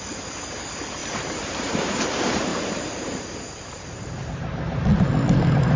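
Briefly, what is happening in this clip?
Ocean waves washing on the shore at night, a steady soft hiss.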